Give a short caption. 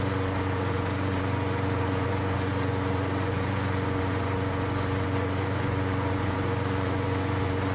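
Briggs & Stratton 6.75 hp single-cylinder four-stroke lawn mower engine running steadily at an even speed on its newly replaced ignition coil.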